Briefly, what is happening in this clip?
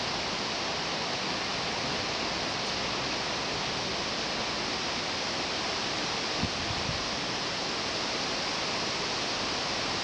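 Creek water running over a shallow riffle: a steady rushing hiss.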